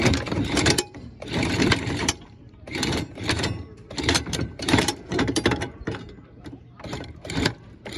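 Newly installed electric anchor windlass running, hauling in chain and lifting the anchor up to the bow roller. The motor and chain noise comes in uneven bursts with clanks in between.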